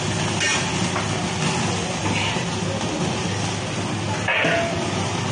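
Tandoori-marinated chicken sizzling on a wire grill directly over an open gas flame as it is charred for a smoky flavour. A steady hiss runs under three sharp crackles, one just under half a second in and two near the end.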